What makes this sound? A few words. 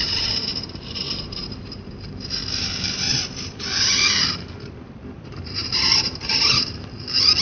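servo motor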